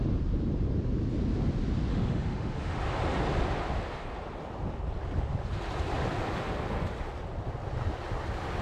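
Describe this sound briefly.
Wind-driven lake waves breaking on a sandy shore.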